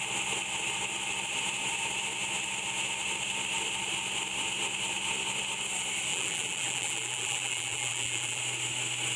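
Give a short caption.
Old log sawmill running steadily: a constant, loud machine hum with a high whine over it, never stopping or changing much in level.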